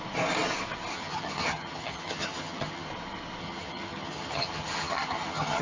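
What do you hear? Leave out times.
Close handling sounds of a plastic model-kit base being turned and worked with a small brush on a cutting mat: brief scrapes, rubs and light plastic taps in irregular clusters.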